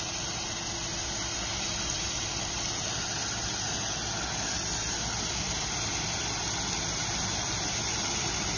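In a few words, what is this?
combine harvester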